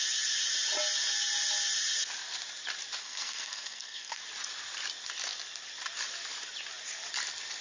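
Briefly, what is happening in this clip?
Hands tossing chunks of cut vegetables, chillies and cherry tomatoes in a stainless steel tray, a long run of soft clicks and knocks of the pieces against the metal.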